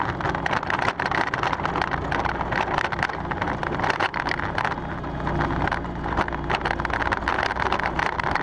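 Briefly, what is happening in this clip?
John Deere X739 lawn tractor's engine running steadily under load as it tows a 48-inch Brinly spike aerator, with a continuous rattle and clatter from the aerator's steel tines and frame rolling over the ground.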